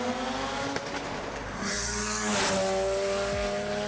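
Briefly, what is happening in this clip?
Street-ported twin-rotor rotary engine of a single-turbo 1993 Mazda RX-7 FD3S accelerating in two pulls, rising in pitch each time.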